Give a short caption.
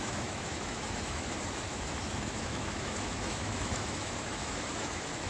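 Steady rain hissing without a break.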